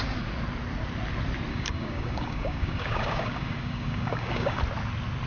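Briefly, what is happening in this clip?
Wind buffeting the microphone as a steady low rumble.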